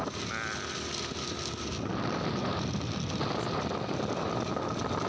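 Steady wind buffeting the microphone over the running and road noise of a moving vehicle, slightly louder from about one and a half seconds in.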